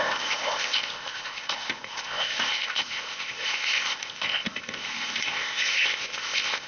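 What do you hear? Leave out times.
Crisp fried potato chips slid off a banana leaf into a steel bowl, rustling and crackling, with small clicks as they land against the metal.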